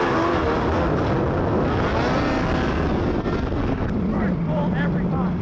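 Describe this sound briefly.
Snowmobile engine revving hard with a wavering pitch as the sled spins around in deep snow.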